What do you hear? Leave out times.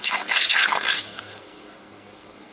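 Hand-cranked ice auger boring through thick pond ice, with a steady grinding rasp of the blades cutting.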